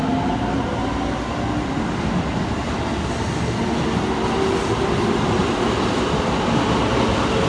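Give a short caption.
A Keikyu 600-series eight-car electric train pulling out of the station and accelerating past. Its traction motors whine in several gliding tones that rise and fall as the cars go by, over a steady rumble and the clack of wheels on rail joints.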